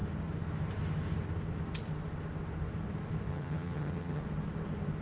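A steady low machine hum with a single brief click about one and a half seconds in.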